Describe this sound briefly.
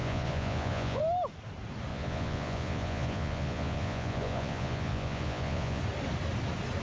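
Steady, loud rush of muddy floodwater released by a dam collapse, a torrent carrying debris across the valley floor.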